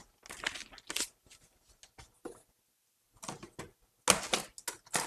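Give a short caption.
Plastic piping bag crinkling and rustling in irregular bursts as it is handled and torn open, with short pauses between bursts.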